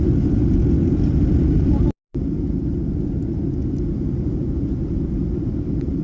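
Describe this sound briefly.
Steady low rumble inside the cabin of a Boeing 737 airliner in descent: jet engine and airflow noise.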